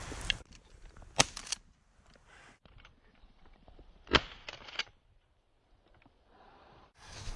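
A hunter's heavy breathing and wind noise on a body-worn action camera, which cut off about half a second in. Then comes a quieter stretch with sharp cracks: a smaller one near the second second and the loudest, the shotgun shot, about four seconds in. The breathing and wind come back near the end.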